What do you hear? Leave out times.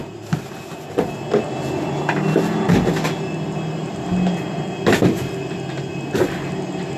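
Cardboard box being beaten apart.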